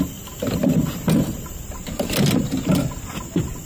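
Fishing gear and a landing net being handled in a small boat: irregular knocks and clatters, with several sharp bumps.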